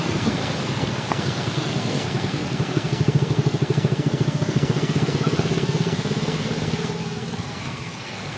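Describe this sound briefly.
A small engine running with a fast, even pulsing hum.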